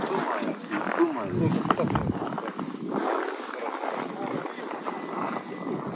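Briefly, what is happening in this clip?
Indistinct talking of several people, low in level and without clear words.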